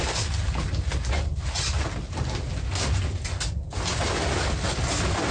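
A sheet of plastic bubble wrap rustling and crinkling as it is handled and pressed into place against a metal greenhouse frame. The crinkling is irregular and grows busier in the second half.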